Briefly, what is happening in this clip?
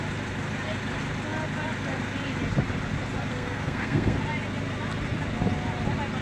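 Motorized sampan's engine running steadily at low speed, with water churning around the hull and people talking faintly in the background.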